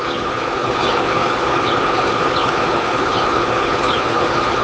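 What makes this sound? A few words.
background hum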